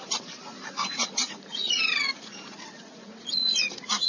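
Birds chirping with quick high calls, a run of falling whistled notes about two seconds in, and a few sharp clicks.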